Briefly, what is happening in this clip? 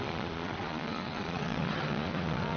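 Steady rushing noise of bicycles rolling over a paved square, tyres on paving stones mixed with moving air.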